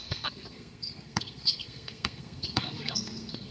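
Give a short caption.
A basketball thudding on a hard court and against the hoop during play: about six sharp thuds at irregular intervals, with players' voices in the background.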